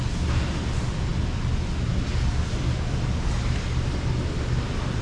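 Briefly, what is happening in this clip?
Steady low rumble with an even hiss over it, the constant background noise of the terminal hall, with no distinct events.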